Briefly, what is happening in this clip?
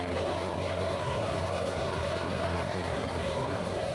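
Ford farm tractor engines running steadily under load, pulling mounted ploughs through the soil.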